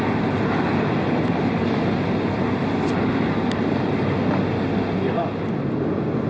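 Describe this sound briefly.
Airport terminal ambience: a steady wash of ventilation noise and indistinct voices of travellers.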